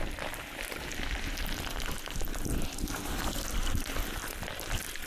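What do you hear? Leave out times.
Close binaural ASMR crackling.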